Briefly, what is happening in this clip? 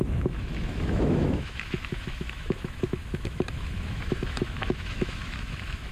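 Mountain bike rolling fast down a dirt trail.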